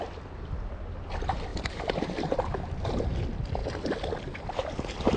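Hooked rainbow trout splashing and thrashing at the surface of a flowing river: a run of irregular splashes over the steady rush of the current.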